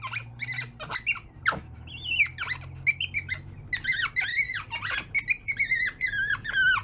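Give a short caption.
Tufted capuchin monkey calling: a run of high-pitched, warbling squeals and chirps.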